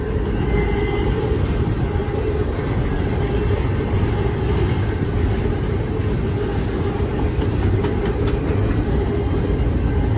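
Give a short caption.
Double-stack container well cars of a freight train rolling past: a steady, loud rumble of steel wheels on the rails.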